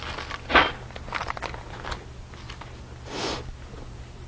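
Paper packaging being handled: short bursts of paper rustling and crinkling, a sharp one about a second in and a longer one near the end, as a butcher-paper package of bacon is picked up and opened.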